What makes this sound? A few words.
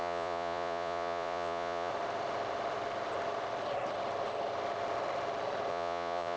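milling machine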